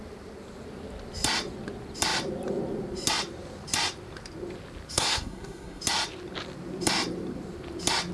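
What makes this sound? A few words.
gas torch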